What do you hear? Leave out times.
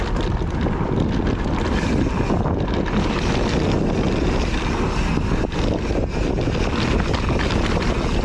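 Mountain bike riding fast along a dirt trail, with heavy wind noise on the microphone.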